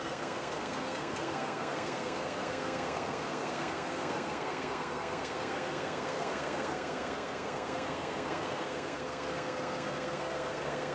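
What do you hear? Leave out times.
Pull-behind side-mount blueberry harvester working a row of bushes behind its tractor.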